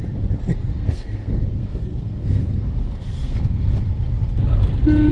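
Car driving along a rough road: steady low rumble of road and engine noise, with a short beep about four and a half seconds in.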